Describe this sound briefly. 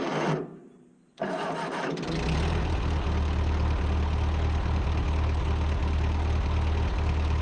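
Ford 8N tractor's four-cylinder flathead engine being started.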